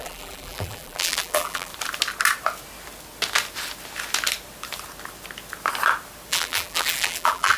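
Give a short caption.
Pattern paper crinkling and rustling in irregular bursts as it is handled, mixed with sharp clicks from a small clear plastic case being opened and fiddled with.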